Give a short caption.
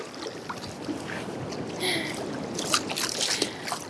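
Small, gentle sea waves washing and sloshing around shallow water, with scattered little splashes and trickles.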